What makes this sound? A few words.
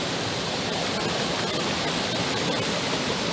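stream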